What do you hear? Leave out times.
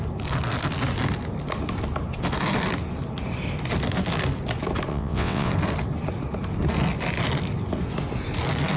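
VacuVin pineapple slicer being twisted down through a pineapple, its blade cutting the fibrous flesh in a run of short, irregular scraping and tearing strokes.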